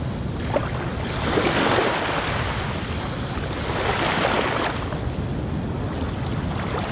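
Aquarium water churning and bubbling at the surface from the filter outflow: a steady rushing, splashing hiss that swells louder and fades back three times, with one small click about half a second in.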